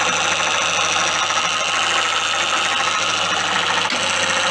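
Lucas motorcycle dynamo running as a motor off a 6-volt battery charger turned up to its high charge setting: a steady whirring hum. The bearings are not entirely silent, a noise the owner is unsure about and suspects may come from the bearings or the brushes. One short click about four seconds in.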